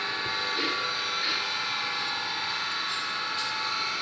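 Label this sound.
machine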